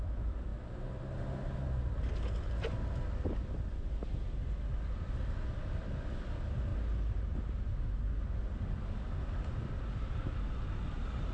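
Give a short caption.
Car driving slowly over snow-packed streets: a steady low engine and road rumble, the engine note rising and falling a few times. A few brief knocks stand out along the way.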